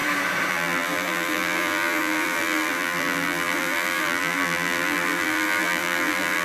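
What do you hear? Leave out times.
Ninja Chef countertop blender running its flour/mill program, grinding dry rolled oats into fine flour.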